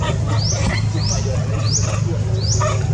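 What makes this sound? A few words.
chirping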